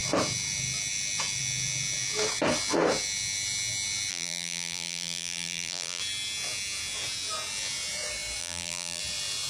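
A few irregular knocks and clicks, as of the clock case and its fittings being handled, the loudest a close pair about two and a half seconds in. A steady faint high-pitched whine runs under them.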